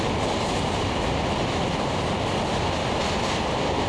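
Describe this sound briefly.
New York City subway train running alongside at speed: a steady rumble of steel wheels on the rails, with frequent clacks over rail joints, heard from inside a moving car.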